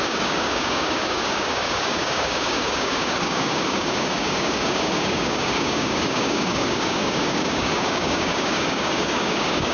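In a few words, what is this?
ocean waves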